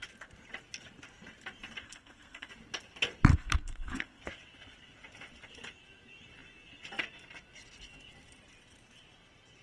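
Fishing tackle being handled as a chub mackerel is landed: a run of light clicks and rattles, with a burst of heavy thumps about three seconds in.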